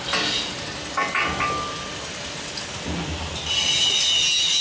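Bicycle wheels of a sky-cycling ride rolling along a steel rope with a rolling hiss and a couple of clicks. A higher whir with a squealing ring builds a little after halfway and cuts off suddenly just before the end.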